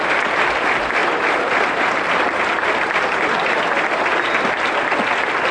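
A large audience applauding: dense, steady clapping that neither builds nor fades.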